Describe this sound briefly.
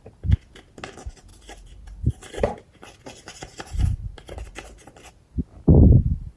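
A thin stick scraping pressed eyeshadow out of a makeup palette.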